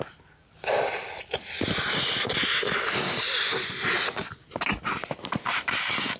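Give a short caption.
Handling noise from an Optimus Prime action figure being moved about close to the microphone.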